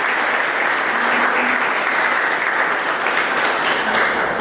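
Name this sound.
audience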